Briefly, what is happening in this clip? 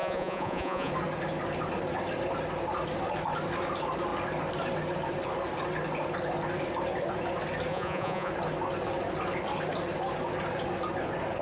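A steady rushing background noise with a faint low hum, sounding like running water, with small faint clicks scattered through it.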